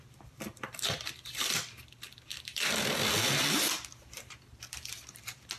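Packing tape being ripped off a cardboard flat-pack box: a few short tearing scrapes, then one long, loud rip about three seconds in that lasts about a second and gets louder as it goes.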